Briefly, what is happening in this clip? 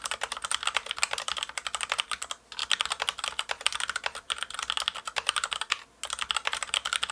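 Continuous fast typing on a Logitech K835 TKL mechanical keyboard with TTC Red linear switches and ABS keycaps: a dense run of clacky keystrokes, broken by a few brief pauses. There is hardly any spring ping or hollow case ring, but the keystrokes are somewhat noisy for a linear switch.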